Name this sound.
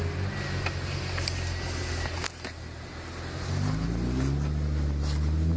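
jeep engine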